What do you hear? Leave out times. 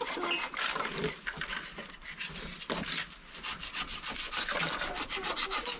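Repeated hand scraping and rubbing strokes, irregular and closely spaced, going on throughout.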